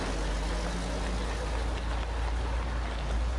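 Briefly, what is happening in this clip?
Heavy machinery running with a steady engine rumble and clatter.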